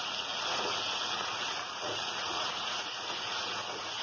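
Boiled, peeled taro root (arbi) pieces sizzling steadily in hot oil in a kadai.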